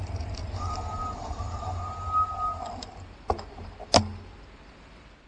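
Road traffic with the low, steady rumble of car engines close by. A steady high tone lasts about two seconds, then two sharp knocks come about half a second apart, the second the louder.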